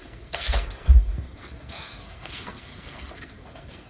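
Pens gripped between bare toes scratching on sheets of paper taped to a wooden floor, with two dull thumps about a second in.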